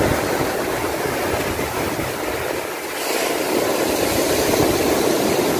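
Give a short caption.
Surf breaking and washing up the beach, a steady rushing noise, with wind buffeting the microphone.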